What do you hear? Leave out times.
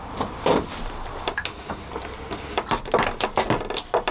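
A goat being milked by hand.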